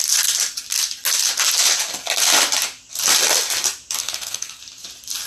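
Foil wrapper of a 2020 Panini Select baseball card pack crinkling as it is torn open and crumpled by hand, loud for the first four seconds, then a few smaller crackles.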